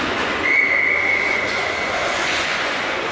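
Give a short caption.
Ice hockey rink game noise: a loud, steady rush of skating and play on the ice.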